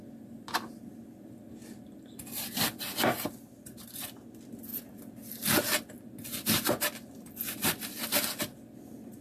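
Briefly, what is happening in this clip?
Chef's knife dicing onions on a white plastic cutting board: uneven knife strikes on the board mixed with longer slicing strokes through the onion.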